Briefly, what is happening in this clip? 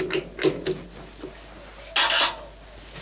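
A few metal clinks and knocks around the lathe's three-jaw chuck and chuck key.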